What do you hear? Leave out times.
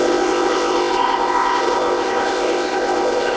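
A GE ES44AC diesel locomotive leading a CSX train sounds its air horn, a chord of several tones.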